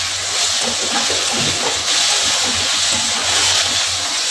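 Finely chopped cauliflower and beans sizzling in oil in a steel kadai, stirred with a spatula.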